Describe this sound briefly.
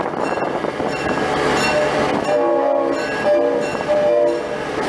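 Diesel locomotive engine running steadily as the locomotive rolls slowly past at close range.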